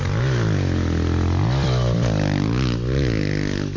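Kawasaki KLX pit bike's single-cylinder four-stroke engine running hard close by, its revs rising and falling several times.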